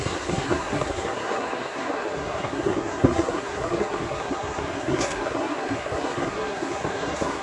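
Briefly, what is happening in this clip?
Steady mechanical background rumble with a faint hum, without speech.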